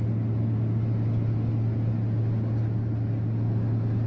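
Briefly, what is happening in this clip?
Steady drone of the aircraft's engines and airflow heard inside the cockpit on approach: a strong low hum with fainter higher tones over an even rushing noise, unchanging throughout.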